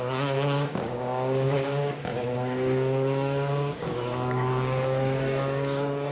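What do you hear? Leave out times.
Renault Clio R3T rally car's turbocharged four-cylinder engine accelerating hard through the gears.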